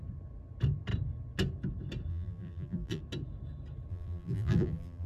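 A series of sharp plastic clicks and knocks, about seven in small clusters, as a rebuilt amplifier board and its wiring connectors are fitted back into a Sansui AU-717 chassis by hand.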